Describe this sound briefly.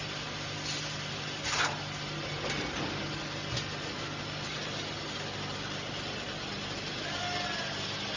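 Automatic liquid bottle filling line and its conveyor running.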